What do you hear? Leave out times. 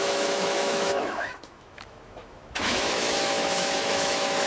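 Pressure washer running: a steady motor tone under the hiss of its water jet as it rinses foam off a car panel.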